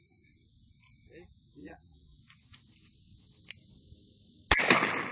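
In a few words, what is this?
shotgun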